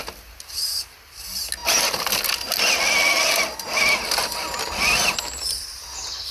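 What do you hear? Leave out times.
RC crawler's small electric motor whining on and off, with irregular clicks and scrapes as it drives.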